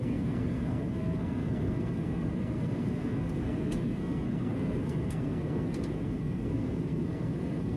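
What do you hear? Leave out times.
Inside the cabin of a Boeing 737-700 in descent: the steady rush of airflow and the drone of its CFM56 turbofan engines, heard from a window seat by the wing, with a faint steady whine above.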